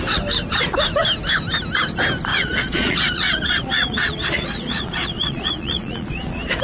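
A small bird chirping in a fast, steady run of short high rising-and-falling chirps, about four or five a second, cutting off near the end.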